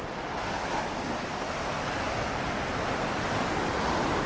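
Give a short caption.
Ocean surf breaking on the beach below, a steady wash of noise, with wind blowing across the microphone in gusts.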